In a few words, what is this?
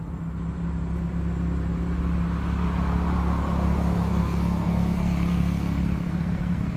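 road traffic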